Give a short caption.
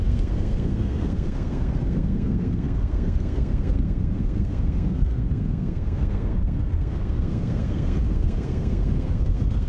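Wind buffeting the microphone: a loud, steady low rumble.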